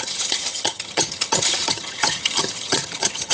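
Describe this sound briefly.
Green bamboo being cut with a curved knife against a log: first a quick run of light, rapid strokes.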